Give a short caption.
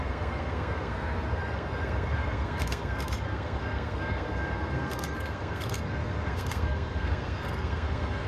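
BNSF freight train rolling past: a steady heavy rumble of wheels on rail, with irregular sharp clicks and a thin steady high tone over it.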